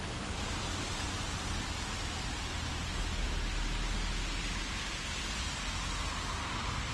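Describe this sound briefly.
Road traffic on wet asphalt: several cars pass one after another, their tyres hissing on the wet road over a steady low rumble of engines.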